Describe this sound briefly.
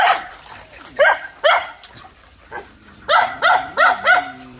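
Dogs barking in short, sharp barks.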